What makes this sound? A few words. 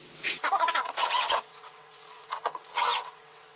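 cabinet assembly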